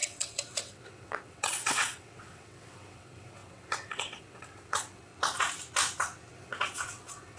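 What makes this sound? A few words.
dog claws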